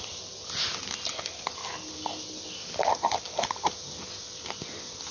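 A pet parakeet giving a quick run of short, sharp chirps and clicks about three seconds in.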